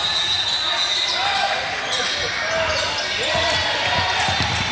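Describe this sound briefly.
Basketball game in a gym: the ball bouncing on the hardwood court and sneakers squeaking, mixed with voices of players and spectators echoing in the large hall.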